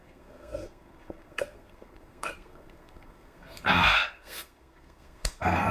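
A man burps loudly twice after drinking and eating, about four seconds in and again near six seconds. Soft mouth clicks and chewing noises come between the burps.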